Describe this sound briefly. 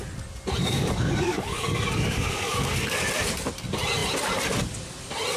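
Battery-powered ride-on toy car converted into an autonomous leaf vacuum, driving over a lawn: its electric drive motors whine, rising and falling in pitch.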